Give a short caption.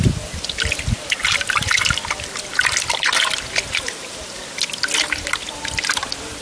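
Hands digging and squelching through wet riverbed mud, with irregular splashes, trickling water and sharp wet clicks as freshwater clams are pulled out of the mud.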